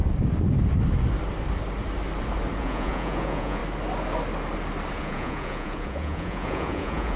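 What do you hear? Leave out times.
A 4x4 driving slowly through a muddy water hole: water sloshing and washing around the tyres under a low rumble of engine and wind buffeting on the microphone.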